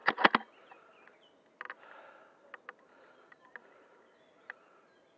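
A quick run of five or six sharp clicks in the first half-second, then single clicks spaced about a second apart, with faint bird chirps in the background.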